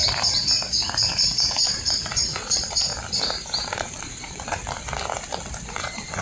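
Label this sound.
birds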